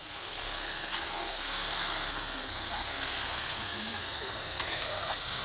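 Small pieces of beef frying in hot fat in a kazan: a steady, loud sizzle that swells over the first second and then holds even.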